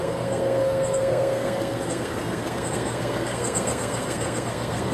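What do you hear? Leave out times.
Alco diesel locomotive engine running at idle with a steady low drone.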